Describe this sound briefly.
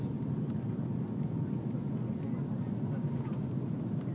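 Steady jet airliner cabin noise, the engines and rushing air heard from a window seat beside the wing-mounted engine. It is a constant low rumble with no change in level.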